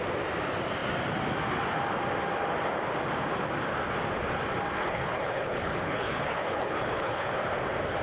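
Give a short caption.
Airbus A380's four Engine Alliance GP7200 turbofans running at taxi power: a loud, steady rush of jet noise with a faint held whine.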